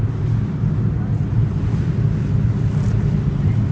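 Steady low rumble of motor vehicles, with no distinct passes or horn and siren sounds standing out.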